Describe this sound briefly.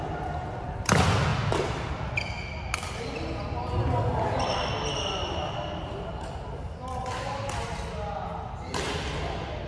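Badminton rally: sharp racket strikes on the shuttlecock at irregular intervals, with brief high squeaks of shoes on the court floor, echoing in a large sports hall. Voices can be heard in the background.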